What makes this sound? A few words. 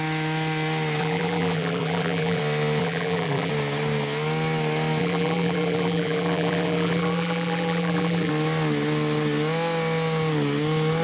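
oscillating tool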